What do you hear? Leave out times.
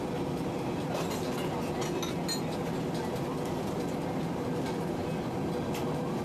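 Airbus A380 cabin noise in flight: a constant rush of air and engine drone with a steady hum, heard from a window seat beside the Rolls-Royce Trent 900 engines, with a few faint ticks.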